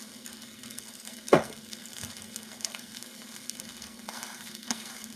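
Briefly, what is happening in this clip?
Egg fried rice sizzling in a steel wok over a gas flame while a metal spatula stirs and tosses it, scraping and clacking against the pan.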